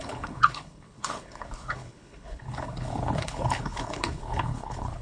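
A few clicks as plastic cutting plates and a metal die are handled. Then, about two and a half seconds in, a hand-cranked die-cutting and embossing machine runs with a steady low rumble as the plate sandwich is cranked through its rollers.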